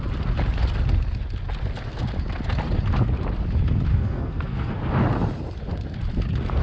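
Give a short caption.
Wind buffeting a helmet-mounted camera's microphone as a mountain bike descends a dirt singletrack at speed, with tyre noise on the dirt and many short knocks and rattles from the bike over roots and rocks.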